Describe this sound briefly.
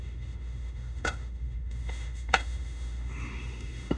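A rag wiping out a removed steel differential pan, with three light metallic clicks as the pan is handled, over a steady low hum.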